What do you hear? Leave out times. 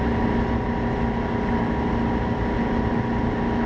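Wake surf boat's inboard engine running steadily at surf speed, a constant drone with steady hum tones, over the rushing water of the wake.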